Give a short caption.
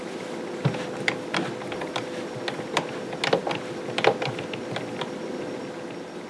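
Scattered small metallic clicks and taps as a hand screwdriver turns a screw and steel fittings of an Arisaka Type 99 rifle are handled and fitted, over a faint steady hum.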